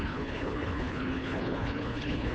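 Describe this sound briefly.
Trail motorbike engine running under riding load, its pitch rising and falling as the throttle is worked.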